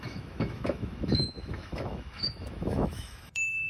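Rough, irregular scraping and rumbling noise with a few faint high squeaks. About three and a half seconds in, it cuts off sharply and a bright ding chime rings on as one high tone.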